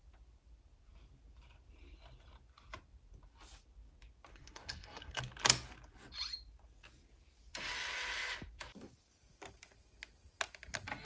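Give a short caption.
Plastic clicks and snaps from a JVC VHS-C camcorder being handled, its cassette compartment and controls worked by hand.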